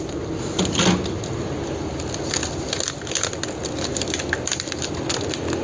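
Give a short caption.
Clear plastic packaging on small hand garden tools (a mini trowel and hand rakes) crinkling and crackling as they are handled, with scattered sharp clicks and taps, over a steady low background noise.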